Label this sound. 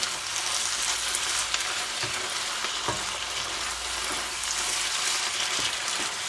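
frying pan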